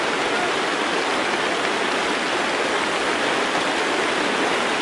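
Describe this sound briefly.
A large concert audience applauding steadily, a dense, even wash of clapping.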